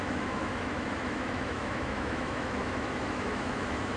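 Steady factory-hall hum of machinery and ventilation: an even rushing noise with a faint low drone underneath and no separate knocks or clanks.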